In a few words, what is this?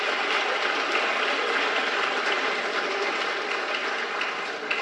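applause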